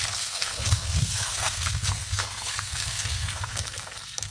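Shallow muddy water trickling and sloshing, with small splashes, as clumps of wet rice stubble and mud are pulled and moved through it, over a steady low rumble.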